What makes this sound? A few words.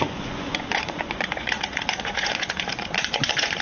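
paper sachet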